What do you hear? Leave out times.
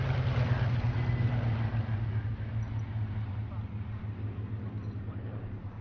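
A formation of Supermarine Spitfires and Hawker Hurricanes flying past, their Rolls-Royce Merlin V12 piston engines running together.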